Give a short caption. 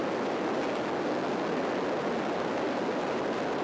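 Steady, loud rush of wind and engine noise at the open jump door of an aircraft in flight.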